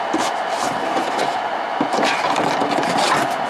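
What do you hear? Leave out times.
A dollhouse wall panel being slid out of its cardboard box.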